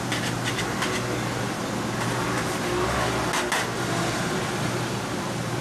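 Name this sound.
knife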